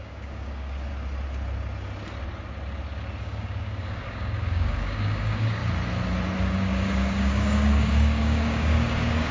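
Kashima Rinkai Railway diesel railcar pulling into the station. Its engine and wheel noise is a low rumble that grows louder as it nears, and a rising tone joins in about halfway through.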